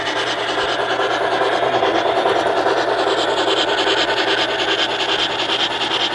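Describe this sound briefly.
Model Norfolk & Western class J 4-8-4 steam locomotive running with its passenger train.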